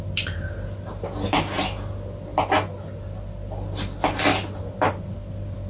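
Kitchen knife slicing a cucumber and striking a wooden cutting board: about eight separate cuts, irregularly spaced, each a short knock.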